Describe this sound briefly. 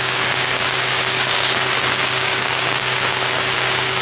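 Surface noise of an old optical film soundtrack: a steady hiss over a low hum, with scattered clicks.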